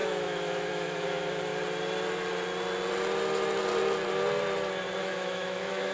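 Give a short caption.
FPV quadcopter's brushless motors and propellers whining, recorded close to the props, the pitch rising and falling with throttle.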